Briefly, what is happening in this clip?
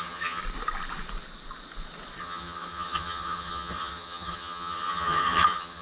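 A spinning reel being cranked as a small crappie is reeled up to the dock, with light water splashing and many small clicks.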